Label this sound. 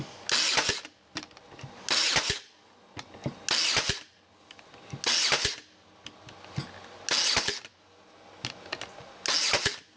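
brad nailer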